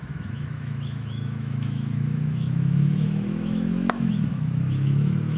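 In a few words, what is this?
bird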